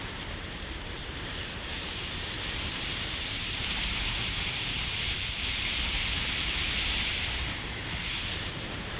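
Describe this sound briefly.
Steady rush of wind noise and tyre noise from a car driving along a paved road, picked up by a camera outside the car.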